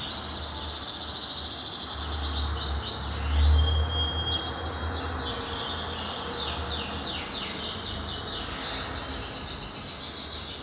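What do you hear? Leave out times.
Insects chirping in fast, high-pitched pulsed trains, with a bird calling now and then and a low rumble underneath.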